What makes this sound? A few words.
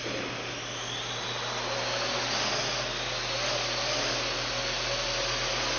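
drone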